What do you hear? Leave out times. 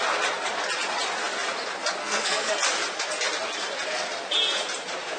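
Busy city street ambience.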